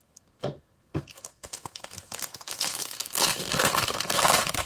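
A foil trading-card pack wrapper being torn open and crinkled by hand: a rapid crackling that starts about one and a half seconds in, after a couple of soft taps.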